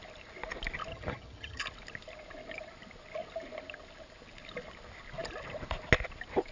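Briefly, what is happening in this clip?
Muffled underwater sound picked up through an action camera's waterproof housing. In the first part there is gurgling water noise.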